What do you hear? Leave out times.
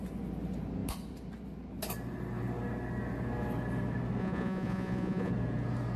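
A Patterson-Kelley 4-quart V-blender's electric drive starting up and running with a steady hum as the V-shell rotates.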